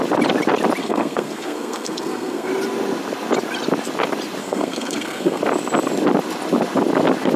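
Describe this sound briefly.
Irregular knocks and clatter over steady outdoor background noise, as from dumbbells and push-up blocks being handled and set down.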